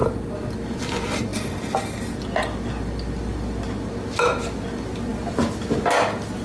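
A few light metallic clinks and knocks from a cooking pot and utensils being handled, spaced irregularly about a second apart, the loudest about four and a half and six seconds in, over a faint steady hum.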